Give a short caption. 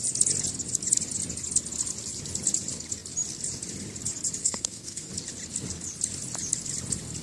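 Hummingbird wings whirring as several birds hover and dart around the nectar feeders, mixed with high, thin chirping.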